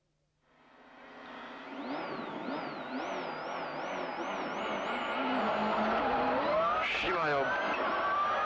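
Subaru Impreza WRC rally car's turbocharged flat-four engine heard from inside the cabin, fading in about half a second in and revving hard as the car accelerates through the gears, with a short sharp crack about three quarters of the way through.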